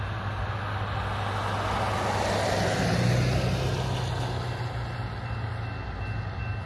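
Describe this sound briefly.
Union Pacific EMD SD70M diesel locomotive approaching.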